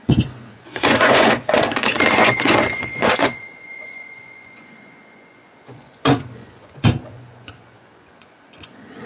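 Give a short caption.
Clatter and clicks of a diecast model car's metal body and small parts being handled and a screwdriver set to its screws.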